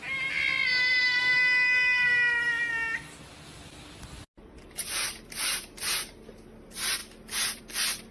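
A grey cat gives one long meow of about three seconds, holding its pitch and dropping slightly at the end. About halfway through, a hand trigger spray bottle starts squirting in a series of short hisses, roughly two a second.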